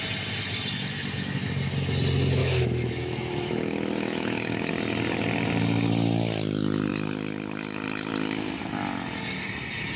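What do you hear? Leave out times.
New Holland 1545 combine harvester's turbocharged diesel engine running under load while it cuts and threshes rice, its pitch rising and falling several times, with the threshing gear clattering.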